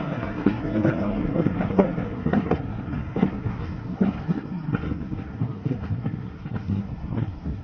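Railway passenger coaches rolling along the track, their wheels clacking irregularly over the rail joints. The clacking fades steadily as the train moves away.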